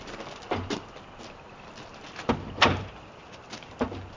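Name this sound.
dog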